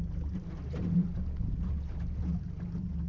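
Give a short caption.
Outboard motor of a small aluminium boat running at low trolling speed, a steady low drone.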